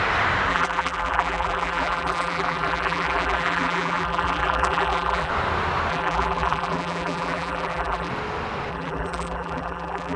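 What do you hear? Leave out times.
Airbus A380-800's four Rolls-Royce Trent 900 turbofans running at low taxi power as the jet turns to line up for takeoff.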